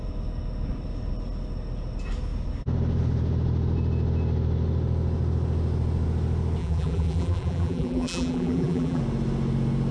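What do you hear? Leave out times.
Onboard sound of a JR Hokkaido H100 diesel-electric railcar.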